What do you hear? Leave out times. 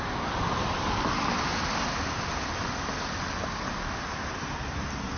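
City street traffic: cars and other vehicles driving past in a steady hum, with several louder passes swelling up and fading away.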